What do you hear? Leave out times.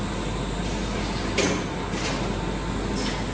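Steady drone and hum of running confectionery-factory machinery.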